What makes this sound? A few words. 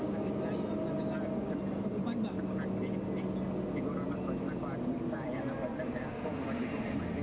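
excavator engine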